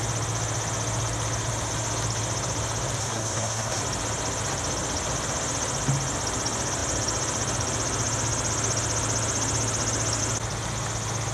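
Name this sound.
engine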